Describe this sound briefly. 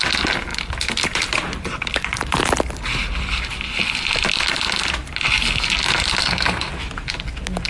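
A cat eating dry kibble, scooping pieces out of a plastic bowl with its paw: a run of irregular crisp crunches and clicks of kibble rattling against the bowl and being chewed.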